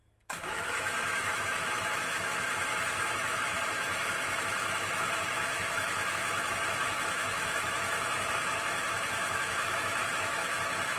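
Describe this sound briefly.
Starter motor of a Morris Minor Traveller cranking its A-series engine without it firing, to build oil pressure before the first start.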